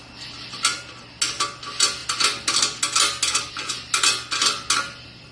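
Small steel nut, washer and bolt clicking against a light-mount bracket as the nut is threaded on by hand: a run of light, irregular metallic ticks, coming faster from about a second in.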